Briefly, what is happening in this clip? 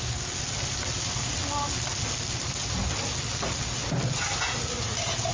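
Hiroshima-style okonomiyaki sizzling steadily on a hot teppan griddle.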